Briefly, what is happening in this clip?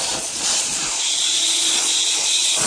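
Central vacuum drawing air through its hose wand with a steady hiss. The sound shifts abruptly a few times as a cat's fur presses against and lifts off the nozzle.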